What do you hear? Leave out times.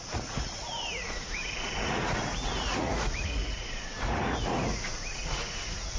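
Forest ambience: a steady high insect drone, a bird repeatedly whistling short falling notes, and scattered rustles and soft thumps.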